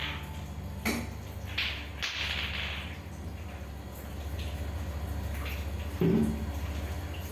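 Plastic balls of a lato-lato clacker toy knocking on a tiled floor as a kitten bats at them: a few scattered knocks, the heaviest a thud about six seconds in, over a steady low hum.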